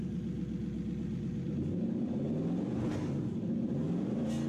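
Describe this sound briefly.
Toyota 1UZ-FE quad-cam V8 running on a newly wired Link Monsoon ECU.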